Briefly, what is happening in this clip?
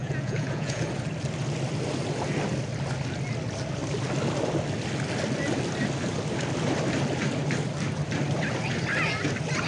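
Lakeside ambience: a steady low hum under indistinct distant voices and small waves lapping.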